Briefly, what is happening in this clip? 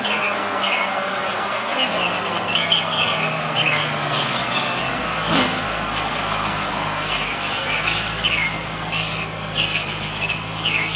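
Songbirds singing in short chirping phrases, repeated over and over.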